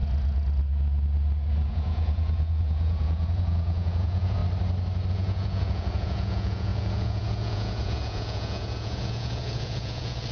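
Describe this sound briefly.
The diesel engine of an approaching EMD SD70ACE locomotive leading a slow freight train: a steady low rumble that grows louder as it nears.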